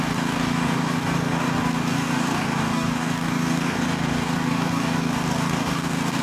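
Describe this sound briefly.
Small engine running steadily at a constant speed, with a continuous low hum and no changes in pitch or level.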